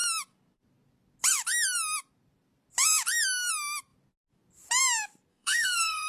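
Pug puppy howling in five short, high calls, each rising and then sliding down in pitch; the last one is drawn out longer.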